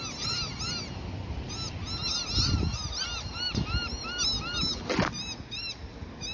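Birds calling: many short, arched, honk-like notes, several overlapping, repeating over steady outdoor background. A single sharp knock comes about five seconds in, and the sound cuts off abruptly shortly before the end.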